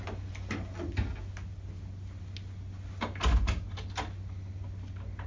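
Scattered light clicks and knocks, with a louder thump about three seconds in, over a steady low hum.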